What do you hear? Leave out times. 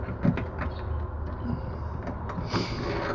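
Stiff insulated wires and a screwdriver being handled at an inverter's AC output terminal block: scattered light clicks, taps and rubbing.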